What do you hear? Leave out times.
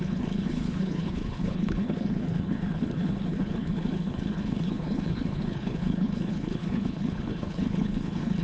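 Small boat outboard motor running steadily at a constant speed, loud and close to the microphone.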